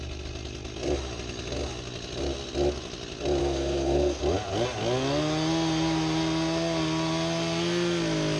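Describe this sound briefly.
STIHL chainsaw running and cutting into a large pine log. Its engine revs up and down repeatedly.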